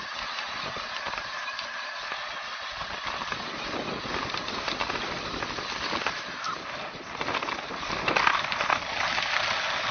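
Cyrusher Ranger fat-tyre eBike being ridden over a grassy field track, its tyres rolling and rumbling over the rough ground. The noise gets louder and rougher about eight seconds in.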